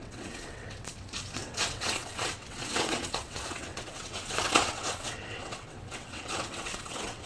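Small clear plastic bag crinkling as it is handled and picked open, in a string of irregular crackles, the loudest a little under five seconds in.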